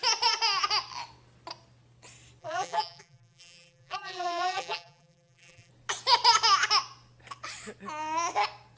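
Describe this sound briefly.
A baby laughing in repeated bursts of high giggles and squeals, over a steady low hum.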